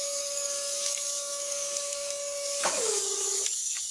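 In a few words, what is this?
electric motor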